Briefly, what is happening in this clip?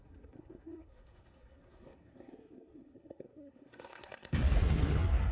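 A dove cooing softly.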